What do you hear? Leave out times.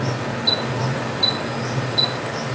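Hot-air rework station blowing to desolder a small capacitor from a tablet's circuit board.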